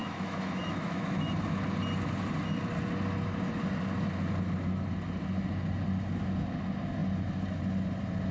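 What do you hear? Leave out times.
Kubota DC-70 rice combine harvester's diesel engine running steadily under load while the machine cuts and threshes rice, a low droning hum with mechanical clatter over it. A faint high beeping comes and goes a few times.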